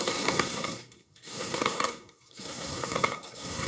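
Industrial sewing machine stitching through a thick crocheted rug in short runs, stopping briefly twice along the way.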